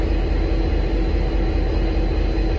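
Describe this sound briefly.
V/Line N-class diesel locomotive's EMD two-stroke V12 engine running steadily.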